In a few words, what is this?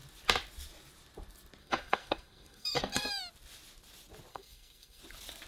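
cat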